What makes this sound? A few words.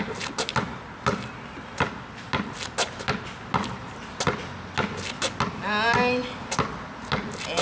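basketball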